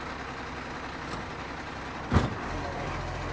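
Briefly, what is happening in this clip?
Iveco side-loader garbage truck running at idle while its automated arm grips a wheelie bin, lifts it and tips it into the hopper, with scattered clanks and knocks from the arm and bin.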